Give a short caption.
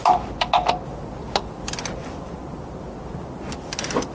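Scattered sharp metal clicks and clinks of a long-handled wrench as bolts on a diesel engine's timing gear cover are tightened to torque.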